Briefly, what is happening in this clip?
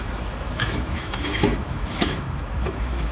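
A toy tarantula being handled and moved against a plastic toy container: soft rubbing and scraping with scattered light clicks.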